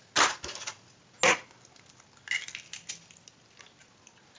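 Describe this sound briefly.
Eggs being cracked on the rim of a mixing bowl and their shells pulled apart to separate whites from yolks.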